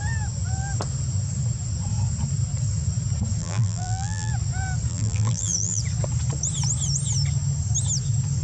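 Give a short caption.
Baby long-tailed macaque giving repeated high-pitched, arching screams, the calls of an infant left alone and calling for its mother, with softer, lower calls between them. A steady high insect drone runs underneath.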